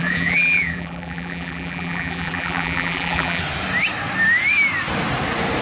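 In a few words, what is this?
whistle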